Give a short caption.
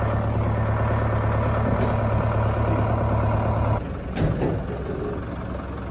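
Ford farm tractor engine idling steadily.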